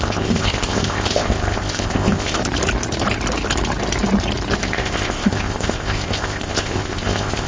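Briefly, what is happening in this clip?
Steady rain falling: a dense patter of drops over a constant rush of water, even throughout.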